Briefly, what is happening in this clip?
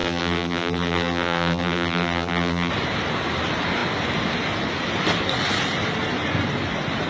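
Floodwater rushing down a street, a loud, steady rush of moving water.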